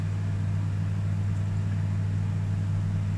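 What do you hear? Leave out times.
A steady low hum.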